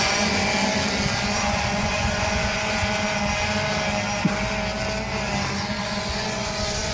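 DJI Phantom 3 quadcopter's propellers giving a steady, even hum as it climbs, growing slightly fainter as it gains height.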